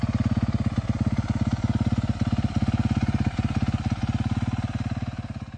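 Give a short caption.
Motorcycle engine: a few sharp clicks.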